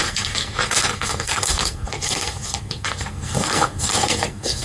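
Clear plastic binder pockets crinkling and rustling as a trading card is worked into a sleeve, in a run of irregular, sharp crackles.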